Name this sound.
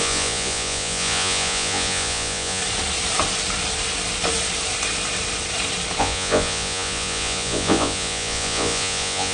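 frying food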